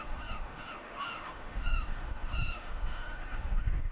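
A flock of birds flying overhead, calling with many short notes that each rise and fall in pitch, over a low rumble. Near the end the calls stop and a few sharp clicks and jingles of a bunch of keys come in.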